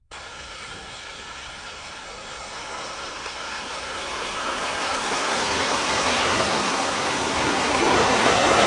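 A steady rushing noise with no tone in it, starting suddenly after a brief silence, swelling slowly over several seconds and easing off near the end.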